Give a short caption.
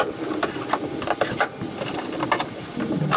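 Irregular clicks, taps and rattles of small parts and wire being handled while speakers and speaker wiring are fitted into a boat console.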